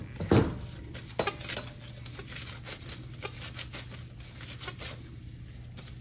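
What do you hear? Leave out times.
Soft bread dough being pulled apart and worked by hand in black disposable gloves in a metal mixing bowl, with faint soft sounds throughout. A few sharp knocks stand out.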